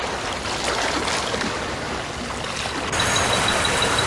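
Flowing river water, a steady rushing hiss. About three seconds in it cuts to a slightly louder hiss with a fast, even high ticking.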